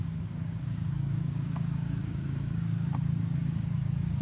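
Steady low drone of a running motor, with two faint short chirps about two and three seconds in.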